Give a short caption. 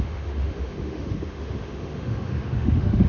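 Low, uneven rumble of wind on a phone microphone outdoors.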